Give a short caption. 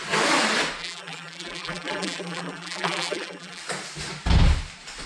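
Textile motorcycle jacket being handled: the polyester shell rustles in short scraping bursts.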